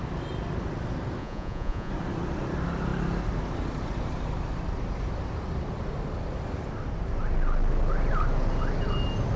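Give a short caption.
Busy city street traffic, mostly motorbikes with some cars and a bus, heard from among the moving traffic as a steady low rumble.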